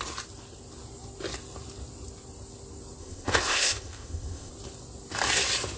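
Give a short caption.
Wire whisk working thick puto batter, flour into wet ingredients, in a plastic bowl: irregular swishing, scraping strokes.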